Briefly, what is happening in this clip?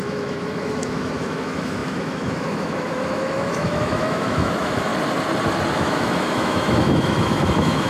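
Sur-Ron X electric dirt bike's motor and belt drive whining while riding.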